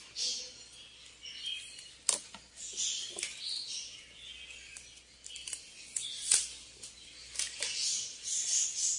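Flat plastic basket-weaving wire scraping and ticking as it is threaded through the woven plastic basket and pulled, in scattered faint rustles and a few sharp clicks.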